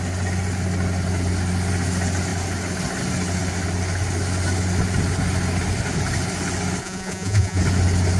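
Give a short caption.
Kubota DC-70 Plus rice combine harvester's diesel engine running steadily while the machine cuts rice, growing louder as it comes closer.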